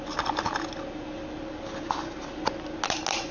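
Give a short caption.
Plastic blind capsule being handled and opened by hand: scattered clicks and taps of hard plastic.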